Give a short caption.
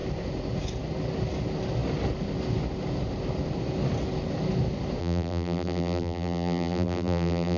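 Cabin noise of an Airbus A320-232 rolling slowly on the ground: a steady rumble from its IAE V2500 engines at low taxi power and the wheels on the pavement.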